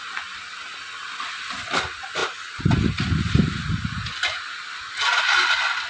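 Plastic bubble wrap rustling and crinkling as it is pulled off a clear acrylic tray, with a few sharp clicks and low handling bumps, over a steady background hiss. The loudest crackle comes near the end.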